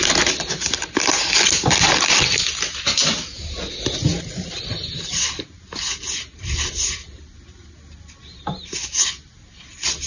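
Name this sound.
card pack wrapper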